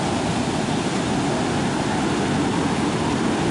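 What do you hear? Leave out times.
Rough surf breaking and washing up a beach: a steady, loud rush of water.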